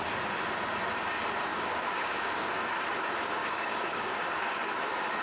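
Freight train of tank cars rolling past over a grade crossing: a steady noise of steel wheels running on the rails.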